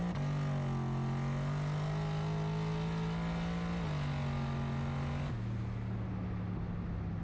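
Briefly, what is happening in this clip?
Twin-turbo Ford Mustang SVT Cobra's 4.6-litre DOHC V8 under hard acceleration on mid boost, heard from inside the cabin.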